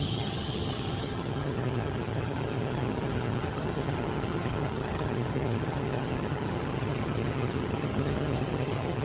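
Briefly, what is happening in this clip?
Steady low drone of a large vehicle running.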